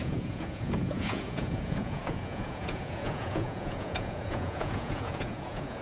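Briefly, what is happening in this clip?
Small steam tram locomotive hissing steam as it rolls slowly by, with clicks and clanks from its running gear.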